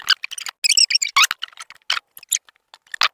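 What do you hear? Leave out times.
Irregular metal clicks, clinks and knocks.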